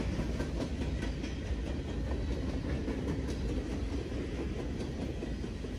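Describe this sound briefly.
A Norfolk Southern freight train's cars rolling past close by, wheels clacking steadily over the rail joints over a continuous low rumble.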